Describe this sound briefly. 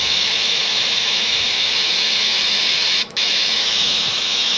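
Steady static hiss from a Quansheng UV-K5 handheld radio's speaker with the squelch open and no station coming through.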